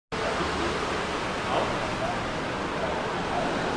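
Steady outdoor street background noise, an even hiss with faint, indistinct voices in it, starting abruptly a moment in.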